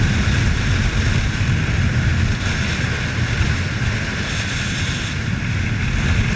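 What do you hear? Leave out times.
Wind rushing over the camera microphone on a Honda CBR250R at road speed, a steady loud roar with the bike's single-cylinder engine running underneath.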